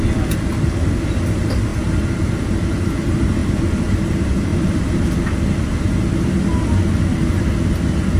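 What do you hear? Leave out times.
Steady low rumble inside the cabin of a Boeing 777-200ER with GE90-92B engines rolling out on the runway after touchdown: engine and runway noise as the jet slows down.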